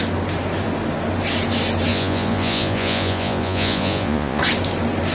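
Hands rubbing body glow oil onto bare skin in repeated swishing strokes, over a low steady hum.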